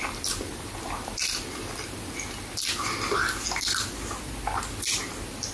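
A person chewing a mouthful of soft-bun burger, faintly: a few small wet mouth clicks, roughly one a second, over near silence.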